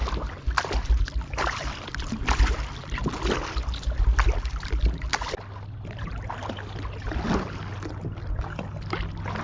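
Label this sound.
paddle strokes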